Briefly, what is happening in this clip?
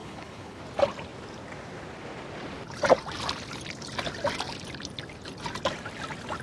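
Water poured from a plastic pot trickling and splashing over a skinned rabbit carcass as it is rinsed by hand over a steel pot.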